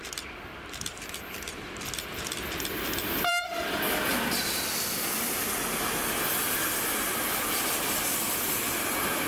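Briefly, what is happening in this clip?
Container freight train passing on curved track.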